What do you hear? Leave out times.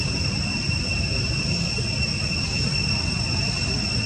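Steady high-pitched drone of insects with no break, over a constant low rumble.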